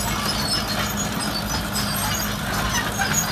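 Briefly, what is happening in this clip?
Caterpillar tracked excavator's diesel engine running at a steady pitch as the machine travels on its tracks, with scattered high squeaks from the running gear.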